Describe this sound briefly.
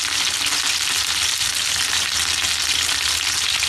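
Chicken wings sizzling and crackling steadily in hot oil in a nonstick frying pan.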